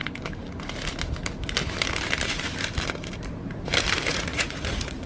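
Small clear plastic zip-lock bags of round resin drills crinkling as they are handled and shuffled. The crinkling swells louder about four seconds in and again near the end.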